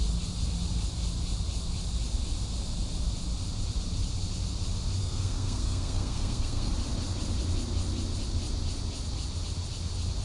In the woods next to the freeway, Cicada cry, traffic sound, Binaural recordings, Sony PCM D100+ Soundman OKM II